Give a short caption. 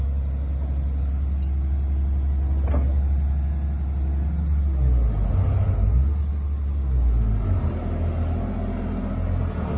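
Terex TC225 crawler excavator's engine running under load. Its note steps up and down as the boom and bucket are worked.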